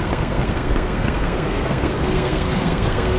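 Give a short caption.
Steady rushing noise of a white-noise app's nature soundscape, with faint held tones underneath.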